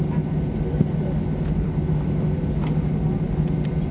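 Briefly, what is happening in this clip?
Cabin noise of an Airbus A321 taxiing after landing.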